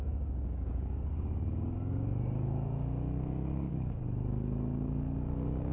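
Harley-Davidson V-twin motorcycle accelerating through the gears. The engine note climbs, drops at a shift about three and a half seconds in, climbs again and falls off again about five and a half seconds in.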